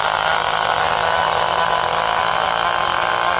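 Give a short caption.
Small chainsaw running at high revs while cutting into a tree trunk.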